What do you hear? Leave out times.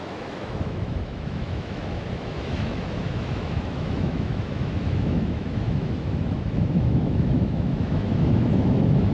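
Wind buffeting the microphone over surf breaking on a sandy beach, the rumble swelling and easing in gusts.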